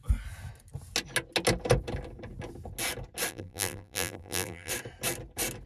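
Rapid, uneven ratchet-like clicking with some scraping as a screwdriver works at the jammed boot lock latch of a VW Passat B8 estate. The clicks come quicker and more evenly, about three to four a second, from about halfway through.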